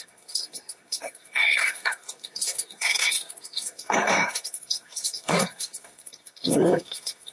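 Light clinks and clatters of a metal fork and dishes on a kitchen counter, with a few duller knocks in between. Near the end a loud hiss starts up.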